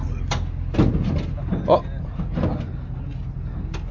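A few sharp knocks and clunks as a plastic jug is handled at a pickup's bed, over the steady low hum of an idling engine.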